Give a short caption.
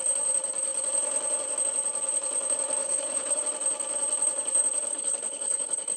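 Milling machine spindle running a gear cutter, cutting gear teeth at half depth in a gear blank, with a steady high whine.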